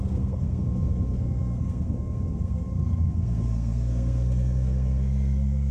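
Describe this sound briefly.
Turbocharged 12-valve VR6 with an open downpipe, heard from inside the cabin while driving.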